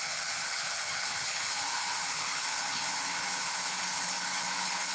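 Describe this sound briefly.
Bosch cordless drill-driver running slowly, driving a self-drilling plasterboard anchor with a metal tip into gypsum board without pre-drilling.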